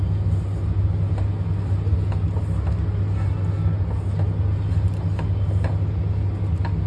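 A wooden spatula scrapes and stirs ground cashews and almonds in a kadhai, with faint scattered ticks over a steady low hum.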